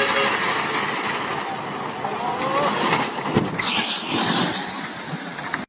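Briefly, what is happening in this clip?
Heavy tanker truck driving through mud, its engine and road noise heard as a rough, noisy recording, with a few voices.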